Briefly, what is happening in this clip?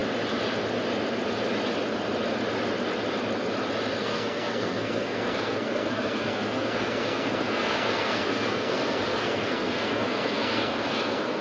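Steady jet rush and hum of a Boeing 777-300 at low power, with a faint high tone running through it. It slowly gets a little quieter.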